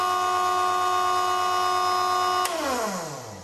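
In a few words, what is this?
vacuum pump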